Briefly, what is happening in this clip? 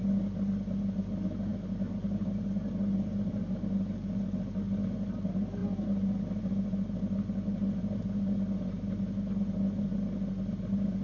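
A steady low machine hum with an unchanging pitch.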